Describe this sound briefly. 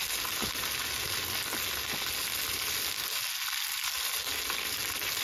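Salmon fillets sizzling in a pan that is too hot, searing and burning their undersides.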